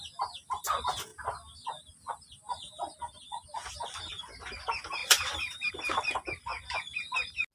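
Chickens clucking, a quick run of short calls, faint, that cuts off suddenly near the end.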